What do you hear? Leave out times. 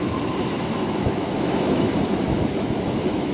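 Electric commuter train (KRL) rolling slowly past along the platform: a steady rumble of wheels and running gear on the rails.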